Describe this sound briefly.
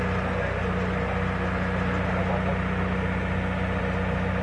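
Engine of a crane running steadily at idle, a low, even hum, while its sling holds a peeled log.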